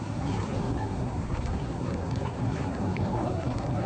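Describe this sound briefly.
Small waves lapping and trickling among shoreline rocks, with many small splashes over a steady low rumble.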